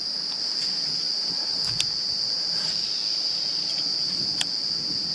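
A steady, high-pitched insect chorus, with two sharp clicks, the first about two seconds in and the second about a second before the end.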